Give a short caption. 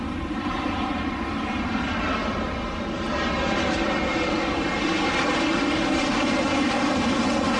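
Jet airliner engines on final approach, a steady drone with a whining stack of tones.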